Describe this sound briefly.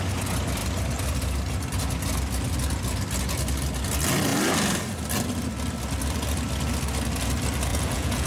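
Drag-race muscle car engines running loud and steady, with a deep, lumpy note.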